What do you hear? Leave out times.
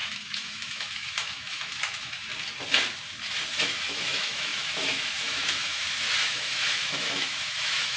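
Fried rice sizzling in a wok while a spatula stirs and scrapes it against the pan, with repeated short scrapes and knocks over a steady hiss.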